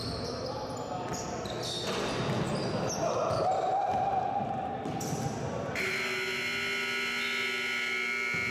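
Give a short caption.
Basketball play in a gym hall: sneakers squeaking, the ball bouncing and players calling out.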